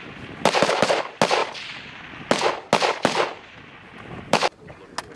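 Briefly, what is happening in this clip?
Rifle fire.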